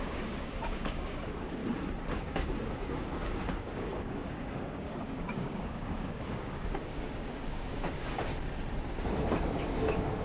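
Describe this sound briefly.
Railway carriages running along the track, heard from an open window: a steady rumble with irregular clicks of the wheels over the rails.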